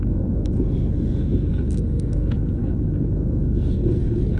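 A fishing boat's engine running steadily: a low, even rumble.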